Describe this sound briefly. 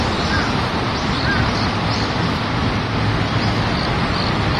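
Small birds chirping in short, repeated high calls over a steady background hum.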